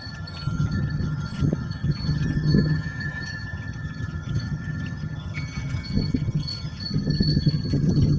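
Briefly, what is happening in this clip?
Wind chimes ringing softly, several high tones that hang and overlap.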